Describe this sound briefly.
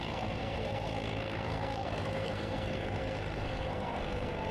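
Vintage farm tractor engine running steadily under load, pulling a weight-transfer sled at low speed.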